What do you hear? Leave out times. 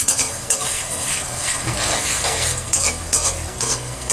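Chopped onions and ginger-garlic paste sizzling in hot oil in a kadhai, stirred with a metal spatula that scrapes and clinks against the pan.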